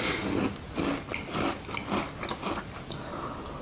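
Close-miked chewing of a small crunchy cereal cookie with apple pieces: a crisp crunch at the start, then scattered small crunches and mouth clicks.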